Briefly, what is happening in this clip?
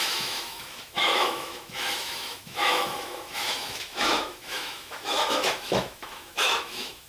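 A man breathing hard and fast in short, forceful puffs mid-workout.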